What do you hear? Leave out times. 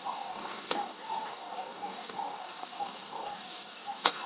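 Outdoor bush ambience: birds calling in short repeated notes.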